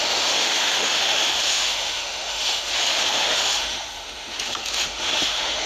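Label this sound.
ocean waves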